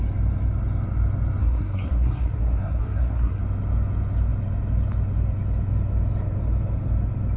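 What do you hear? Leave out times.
Boat's engine running at a steady low drone, heard from on board while under way.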